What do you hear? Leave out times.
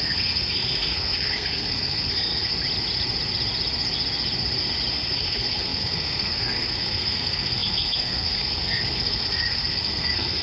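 Steady high-pitched insect chorus running without a break, with scattered short chirps above a low, even rumble.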